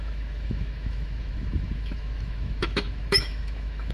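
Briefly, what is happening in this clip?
Farm tractor engine idling low.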